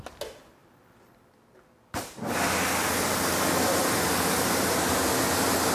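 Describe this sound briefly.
Water jet from a car-wash spray wand hissing steadily against a car's door panel and window.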